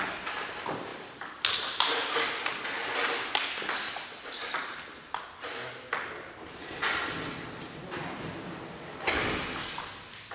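Table tennis rally: a celluloid ball clicking off paddles and bouncing on the table in quick, uneven succession, each hit ringing briefly in a large hall.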